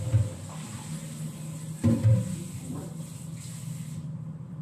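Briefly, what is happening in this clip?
Kitchen tap running into the sink, with clatters and knocks of things being washed and handled in the basin.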